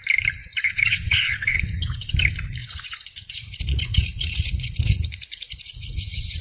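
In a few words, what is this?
swiftlet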